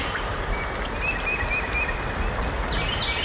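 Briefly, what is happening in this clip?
Looped nature-sound track.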